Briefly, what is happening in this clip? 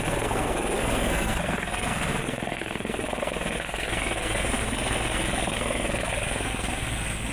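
A helicopter's rotor and turbine. First it is heard in flight, growing louder.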